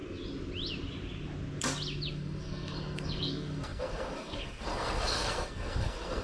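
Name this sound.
bow shot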